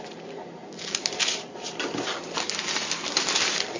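Small clear plastic bags of square diamond-painting drills crinkling as they are picked up and handled. It is quiet for about the first second, then comes a run of irregular crinkles.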